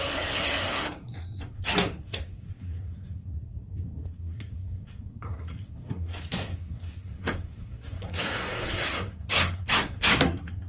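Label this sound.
cordless drill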